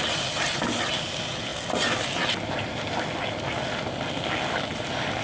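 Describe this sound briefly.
Wooden spoon stirring and scraping thick sweet red bean paste in a stainless steel saucepan over medium-high heat, over a steady hiss of the paste cooking.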